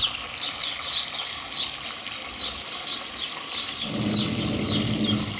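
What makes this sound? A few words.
waterfall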